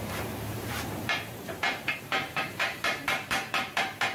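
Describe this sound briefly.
Kothu parotta being chopped on a flat iron griddle with a steel blade-spatula.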